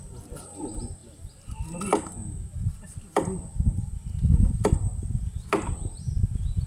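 A knife chopping into a barramundi on the wooden floor of a dugout canoe: four sharp knocks, a second or so apart.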